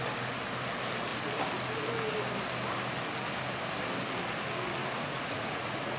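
Indoor fountain's many arcing water jets splashing down onto the wet basin, a steady, even rush of falling water.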